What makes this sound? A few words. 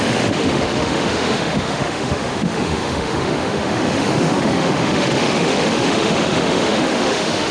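wind and water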